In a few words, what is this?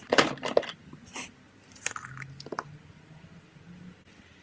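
makeup handling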